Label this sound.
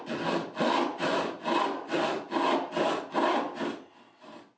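hand saw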